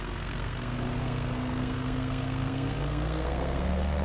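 An Avid light aircraft's two-stroke engine and propeller run up to takeoff power for the takeoff roll. The engine note climbs steadily in pitch from about a second in.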